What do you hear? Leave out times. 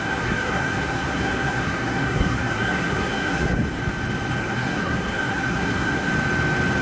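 Tractor and Grimme Tectron 410 self-propelled potato harvester running, a steady machine hum with several steady tones.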